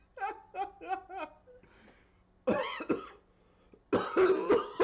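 A man laughing in four quick pulses, then breaking into loud, hard coughing near the middle and again near the end.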